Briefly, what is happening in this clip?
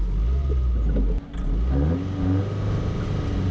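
Suzuki Vitara's engine running under load on a rough off-road track, its pitch rising and falling as the throttle changes.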